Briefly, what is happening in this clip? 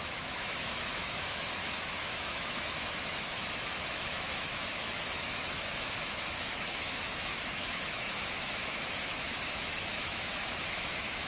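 Waterfall, the steady rush of falling water.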